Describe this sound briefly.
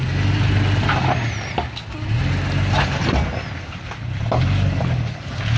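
Toyota Tacoma pickup's engine running at low crawling speed, its note rising and falling with the throttle as the truck climbs over loose rock. Several sharp knocks and crunches of rocks shifting and striking under the tyres.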